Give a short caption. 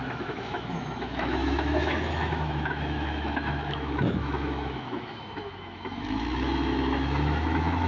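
Caterpillar D6R XL crawler dozer's diesel engine working under load.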